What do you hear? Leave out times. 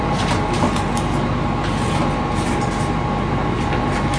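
Scattered clicks, taps and knocks of tools and parts being handled and set down on a workbench while a foam RC wing is worked on, over a steady background hum with a faint high whine.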